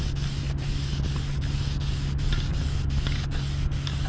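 Aerosol spray paint can hissing as paint is sprayed onto a truck's mesh grille, with a steady low hum underneath.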